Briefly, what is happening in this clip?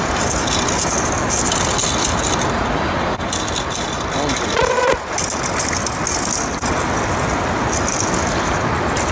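Fishing rod and spinning reel being worked as a fish is brought in, over a steady hiss.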